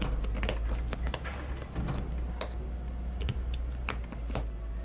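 Wooden jigsaw puzzle pieces clicking and tapping against each other and the tray as a small child's fingers fit them in: irregular sharp clicks, the loudest at moments well apart.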